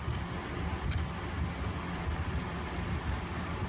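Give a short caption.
Airliner cabin noise while taxiing on the ground: a steady low rumble from the engines and rolling wheels, choppy with small irregular jolts.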